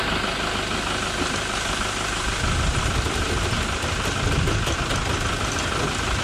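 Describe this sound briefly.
Wind buffeting the microphone in gusts over a steady low hum.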